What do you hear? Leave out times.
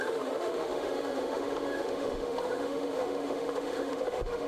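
Sound module of a hydraulic RC Liebherr R 970 SME excavator playing a steady diesel engine sound while the grapple arm is worked.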